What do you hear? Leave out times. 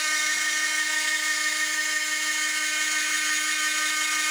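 Dremel rotary tool on a homemade CNC machine spinning at high speed while a 40-degree 0.2 mm V-shaped engraving bit routes traces into a copper-clad circuit board.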